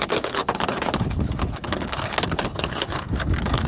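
Canoe hull scraping and grinding across rough spring lake ice as it is dragged, a continuous harsh crackling rasp that sounds horrible.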